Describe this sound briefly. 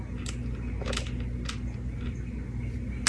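Scattered small clicks and taps of a hand tool and metal parts while a roller skate wheel is unscrewed and swapped.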